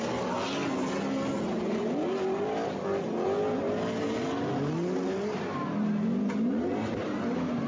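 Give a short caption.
Several stock cars with engines over 1800 cc revving hard together on a dirt track. Their overlapping engine notes keep rising and falling as they accelerate and lift.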